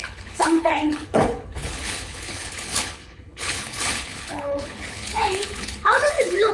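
Short snatches of a boy's voice, with a sharp knock about one and a half seconds in and rustling as polystyrene packing and a plastic bag are handled around a boxed laser printer.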